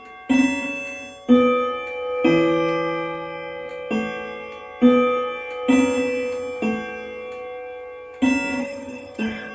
Sound effects > Other mechanisms, engines, machines
CLOCKChim-Samsung Galaxy Smartphone, CU Grandfather Clock Chimes, Strikes 12 O' Clock Nicholas Judy TDC
A grandfather clock chiming and striking 12 o' clock.
12, chime, clock, grandfather, grandfather-clock, Phone-recording, strike, westminster